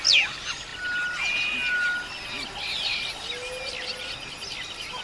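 Several wild birds calling together: sharp downward-sweeping chirps, the loudest about half a second in, mixed with short, steady whistled notes that repeat every second or so.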